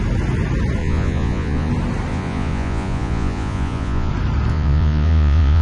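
Water splashing steadily in a tiered stone fountain, mixed with street traffic. A low rumble swells about four and a half seconds in.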